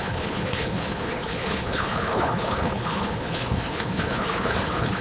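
Kitchen tap running steadily into the sink while hands are washed under it.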